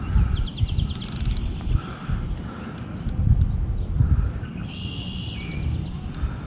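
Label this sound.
bird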